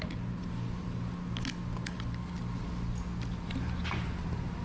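A few sharp clicks and knocks as a plastic handlebar switch housing is handled and fitted onto a chrome motorcycle handlebar, over a steady low machine hum with an even pulse.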